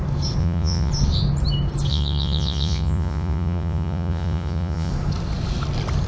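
A songbird sings a short phrase of high chirps ending in a quick trill of about seven notes, over a steady low rumble.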